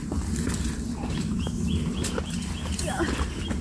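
Footsteps crunching and twigs snapping on dry leaf litter, in scattered sharp clicks. From about the middle on, a small animal repeats a short high chirp about four times a second.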